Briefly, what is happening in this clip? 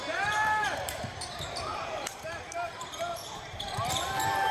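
Basketball game play on a hardwood court: a ball dribbled and bouncing on the wooden floor, with short chirping sneaker squeaks as players cut and stop, and voices calling out in the hall.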